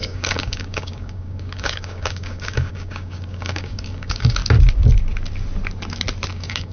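Foil trading-card pack crinkling as it is handled, snipped open with scissors and pulled apart, giving a run of small sharp crackles. A louder, lower short sound comes about four and a half seconds in.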